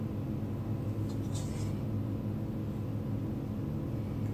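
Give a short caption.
Steady low hum throughout, with scattered light clicks and taps of a plastic fork against a small plastic dessert cup as a piece is lifted out and eaten.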